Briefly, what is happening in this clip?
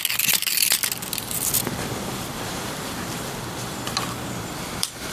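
A metal rod tapping and scraping in a small wooden loading block for a muzzleloading rifle.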